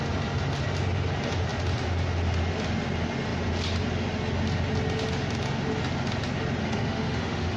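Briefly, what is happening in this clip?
Cabin noise inside a moving bus: a steady low drone from the drivetrain and road, with a faint high whine and a few sharp rattles from the bodywork.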